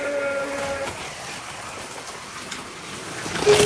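Scalextric slot cars running on the track, a steady whirring hiss, with a drawn-out voice fading out at the start and a sudden loud noise just before the end.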